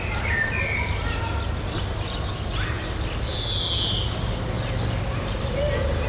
Kirchmöser Ost - village ambience
Kirchmöser, quiet village ambience heard in a garden, kids playing in a distance
(Sony PCM D50, Primo EM272)